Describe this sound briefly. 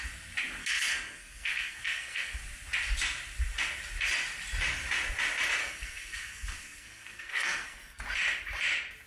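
Airsoft gunfire.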